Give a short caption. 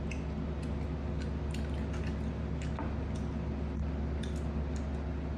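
Young macaque nibbling and chewing small pieces of food, with scattered crisp clicks and crunches from its bites over a steady low hum.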